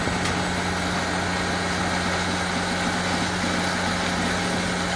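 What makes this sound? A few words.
jaw crusher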